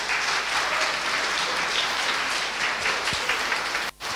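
Audience applauding, a steady patter of many hands clapping. The sound cuts out completely for a moment near the end, a dropout in the recording.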